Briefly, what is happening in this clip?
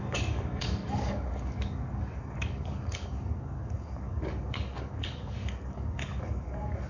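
Close-up eating sounds: irregular chewing, wet lip smacks and mouth clicks from a person eating rice and chicken curry by hand, with a low steady hum underneath.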